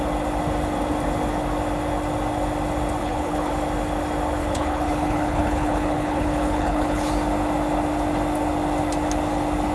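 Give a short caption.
Orion ecodan HCM10 kerosene jet heater running.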